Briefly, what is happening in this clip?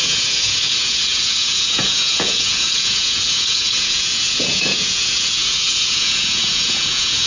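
Water running steadily from a bathroom sink faucet into the basin, a constant hiss.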